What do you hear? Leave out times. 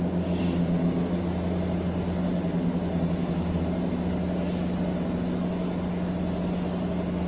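Steady low electrical hum in a small room.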